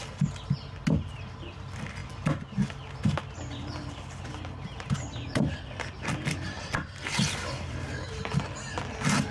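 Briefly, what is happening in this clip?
Chopping.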